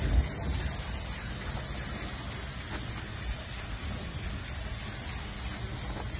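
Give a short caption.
Airless paint spray gun with a 310 fine-finish tip spraying in a steady high hiss.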